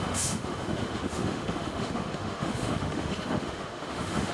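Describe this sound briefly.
Passenger train running on the track, heard from an open coach doorway.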